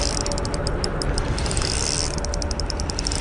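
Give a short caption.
Fishing reel clicking rapidly in runs that start and stop while a hooked bass is being fought.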